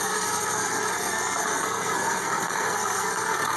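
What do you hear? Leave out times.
Caterpillar 933 crawler loader's engine running as the machine climbs over and crushes a car under its tracks.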